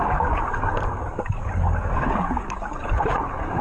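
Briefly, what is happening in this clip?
Water sloshing and gurgling around a camera submerged in the sea as a swimmer in fins moves along, muffled, with frequent small clicks and knocks.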